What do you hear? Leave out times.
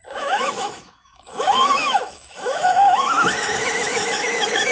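Brushed 540-size electric motor and gear drive of a 1:10 scale RGT EX86100 rock crawler, whining in repeated throttle bursts. The pitch rises and falls, with silent pauses between bursts.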